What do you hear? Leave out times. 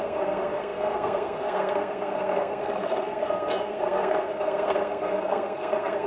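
VEVOR electric wire stripping machine running steadily, its motor and geared feed rollers making a constant whirring hum as a yellow-green earth wire is drawn through and its insulation slit.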